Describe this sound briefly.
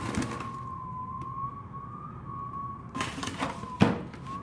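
Tissue paper crinkling and a cardboard shoebox being handled as new sneakers are unwrapped, in a run of short rustling bursts.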